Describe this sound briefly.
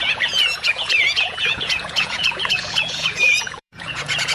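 Bird-lure recording (audio pikat) of dense, fast, overlapping chattering bird calls, used to provoke a grey-cheeked bulbul (cucak jenggot) into answering.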